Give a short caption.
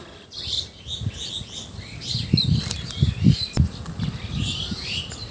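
Several songbirds chirping and singing in trees, many short high calls and trills overlapping one another.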